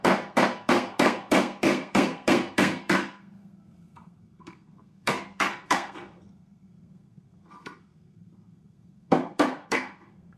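Hammer striking a heavy flat screwdriver held against the steering-head ring nut of a Vespa PX, knocking the nut anticlockwise to loosen it. A quick run of about a dozen sharp blows, about four a second, then a pause, two more blows, and three more near the end.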